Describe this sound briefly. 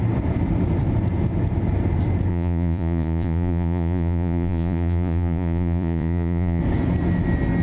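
Airbus A321 jet engines at takeoff thrust heard from inside the cabin over the wing: a loud, steady, low-heavy noise through the takeoff roll, lift-off and climb-out.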